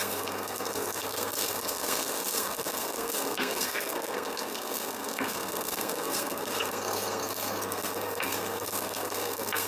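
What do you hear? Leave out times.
Seasoned cooked rice frying in a non-stick pan, a steady sizzle as it is stirred and tossed with a wooden spatula, with occasional sharp clicks.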